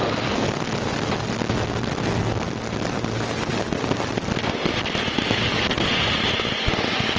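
Cockpit noise of an Extra 300 aerobatic plane in flight: its engine and the rushing air make a steady, dense, crackly noise. The noise changes character about four and a half seconds in.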